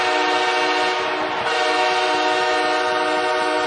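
Arena goal horn sounding one long, steady multi-note blast over a cheering crowd, marking a home-team goal.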